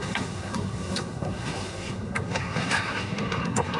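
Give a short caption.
Paper napkin and food wrapper rustling and crinkling in irregular bursts, with small clicks and handling knocks, over a faint steady low hum in a car cabin.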